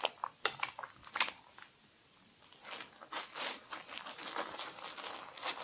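A slightly soaked bar of 72% laundry soap being lathered between wet hands and a sponge: a run of sharp wet squishes and clicks, a brief pause about one and a half seconds in, then denser foamy squelching and rubbing.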